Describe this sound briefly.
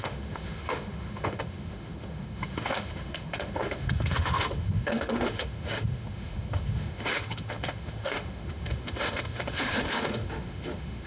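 Empty plastic water bottle crackling and clicking in irregular bursts as a young macaque handles it, over a steady low rumble.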